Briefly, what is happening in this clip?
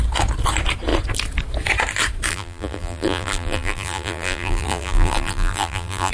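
A person chewing and crunching food close to the microphone: a dense, irregular run of small crunches and clicks, with a few sharper louder bites.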